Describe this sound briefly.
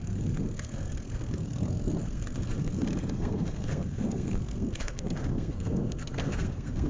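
Mountain bike ridden fast over a dirt trail, heard from a handlebar-mounted camera: a steady rumble of wind on the microphone and tyres on gravel, with many small clicks and knocks as the bike rattles over bumps.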